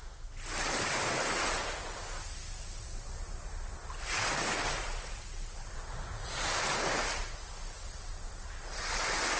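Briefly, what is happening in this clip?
Small, gentle waves washing up onto a sandy beach.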